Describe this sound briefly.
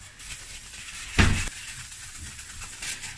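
Handling noise as a plastic motorcycle airbox is moved about by hand.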